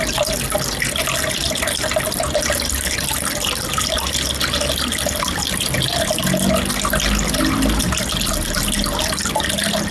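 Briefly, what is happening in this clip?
Aquarium water trickling and bubbling steadily, a dense, even stream of small drips and bubble pops.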